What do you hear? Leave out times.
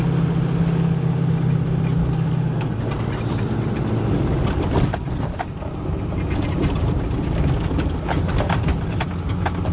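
Pickup truck driving, heard from inside the cab.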